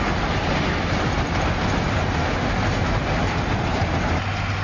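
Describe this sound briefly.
John Deere 5310 tractor's diesel engine running steadily, driving a tractor-mounted paddy harvester.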